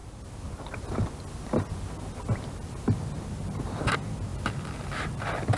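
Wood pigeon bathing in a shallow bird bath: short, scattered splashes and water flicks as it dips and shakes its wet feathers.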